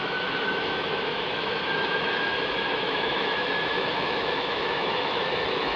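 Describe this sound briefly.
Metro train heard from inside the carriage while it stands at a station platform: a steady rushing hum of the train's equipment with faint whines that rise slowly in pitch, the whole growing gradually louder.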